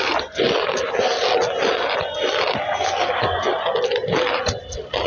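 Banslochan (tabasheer) being chewed close to a headset microphone: a dense run of many small, dry crunches.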